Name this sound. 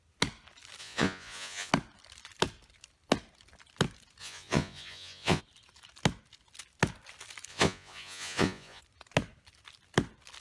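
knife chopping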